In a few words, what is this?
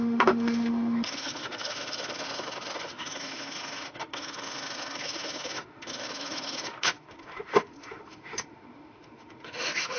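hand file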